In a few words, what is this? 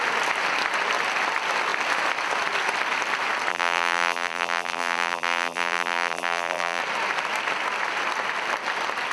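audience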